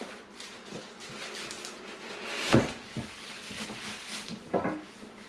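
Bubble wrap and a cardboard box rustling and crinkling as a wrapped water-filter chamber is pulled out of the box, with a louder bump about three seconds in.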